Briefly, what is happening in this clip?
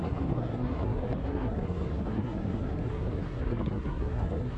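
Cruiser motorcycle engine running steadily under way, mixed with wind buffeting the microphone.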